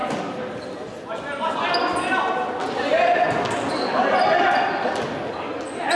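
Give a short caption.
Volleyball rally in an echoing gym: sharp smacks of the ball being hit, over spectators shouting and cheering.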